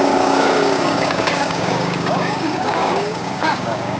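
Voices chattering around a motocross pit area, over the steady low running of a small dirt-bike engine at idle.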